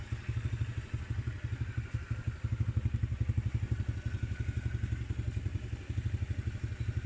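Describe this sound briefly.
Motorcycle engine idling steadily, with a fast, even low pulse that does not change.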